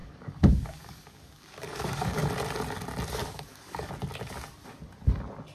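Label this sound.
sponge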